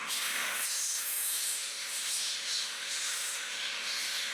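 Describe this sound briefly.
Pressure washer running.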